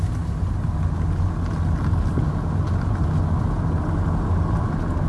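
Steady low rumble of a moving vehicle heard from inside it: engine and road noise while driving.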